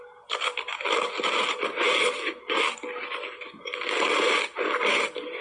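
Ice coated in matcha green tea powder being bitten and chewed, a run of irregular crunches.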